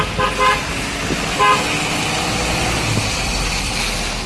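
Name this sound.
car horn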